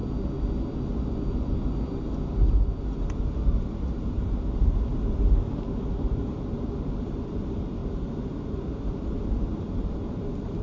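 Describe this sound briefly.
Boeing 737-500 taxiing, heard from inside the cabin: a steady rumble and hum from its CFM56 engines at taxi power and the wheels rolling on the taxiway.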